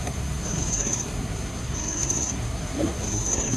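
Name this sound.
animal call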